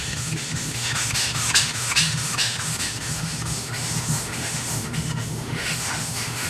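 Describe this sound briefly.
Magic Eraser melamine foam sponge rubbed back and forth on a wood-grain desktop, a dry scrubbing sound as it wipes off oily grime.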